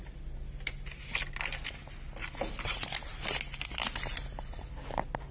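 Paper printout slip rustling and crinkling as it is handled, with scattered light clicks and a burst of rustle about halfway through, over a faint steady low hum.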